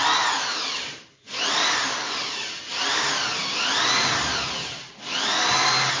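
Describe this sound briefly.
Cordless drill run in a string of bursts, its motor speeding up and slowing down as the trigger is squeezed and eased, working on a steel door frame.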